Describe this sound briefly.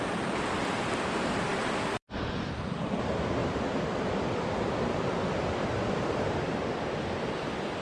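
Steady rush of river water.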